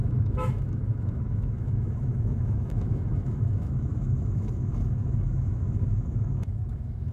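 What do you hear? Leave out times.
Car driving, heard from inside the cabin.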